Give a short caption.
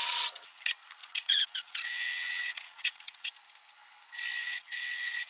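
Pfaff sewing machine stitching through canvas in three short runs.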